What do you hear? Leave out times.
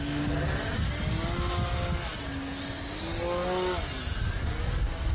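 Micro F3A RC pattern plane's electric motor and propeller whining as it flies aerobatic manoeuvres.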